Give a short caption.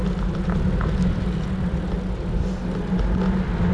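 Steady wind rumble on the microphone of a camera riding along on a road bicycle, mixed with tyre and road noise.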